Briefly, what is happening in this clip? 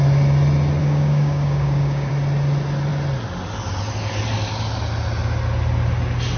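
Classic diesel transit buses driving off one after another on a wet road: engines running and pulling away, with tyre hiss on wet pavement.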